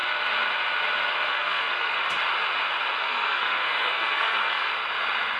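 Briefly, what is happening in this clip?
Steady static hiss from an Intek Galaxy Uranus transceiver's speaker, tuned to the 10-metre band on single sideband with no station coming through: band noise cut off above about 4 kHz by the receiver's filter.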